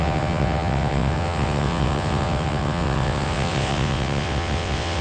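Motor boat under way: a steady low engine drone under a constant rush of wind and water.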